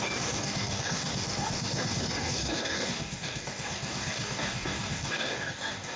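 A small motor, most likely the bottle-filling machine's pump, running steadily with a fast, even pulse. It eases off slightly about halfway through.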